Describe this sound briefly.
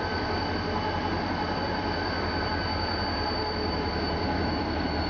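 EMD GT26MC diesel-electric locomotive, with a 16-cylinder two-stroke diesel, moving slowly past close by. The engine's low pulsing rumble runs under a steady high-pitched whine.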